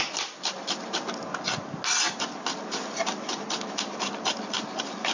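Chef's knife rapidly mincing garlic cloves on a plastic cutting board: a quick run of sharp taps, several a second, with one longer, louder stroke about two seconds in.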